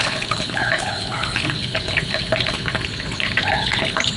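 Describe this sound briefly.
Food sizzling and crackling in a frying pan, with frequent sharp pops and the clicks of tongs against the pan and plate.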